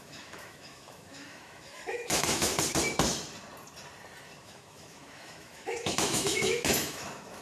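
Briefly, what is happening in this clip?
Gloved punches landing on a hanging heavy bag in quick flurries of several blows.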